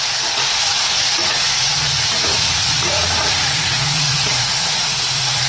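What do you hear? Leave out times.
Chopped onion and tomato frying in hot oil in a kadhai, a steady sizzle, while a spatula stirs them and clicks and scrapes against the pan a few times.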